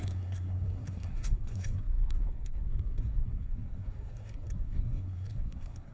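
A steady, low engine drone with a held hum, swelling with louder rumbling gusts about one and a half seconds in.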